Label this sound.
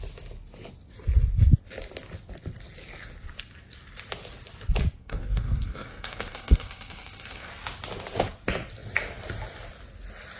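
slime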